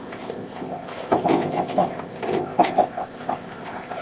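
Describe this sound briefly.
Aseel chickens clucking in several quick runs of short notes.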